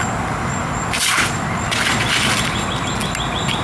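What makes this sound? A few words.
impact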